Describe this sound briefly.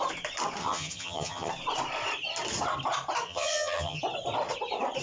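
Aseel chickens clucking.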